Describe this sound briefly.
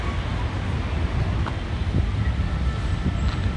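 Steady low rumble of road traffic from a nearby street, mixed with wind noise on the microphone.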